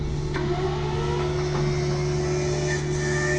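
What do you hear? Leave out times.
Kubota U55-4 mini excavator's diesel engine running steadily.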